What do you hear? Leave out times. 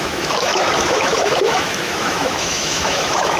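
Fly rod and line swishing through the air in a run of false casts.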